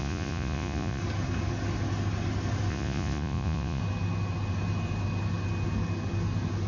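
Kitchen range-hood extractor fan running steadily, a constant low hum with a whooshing airflow.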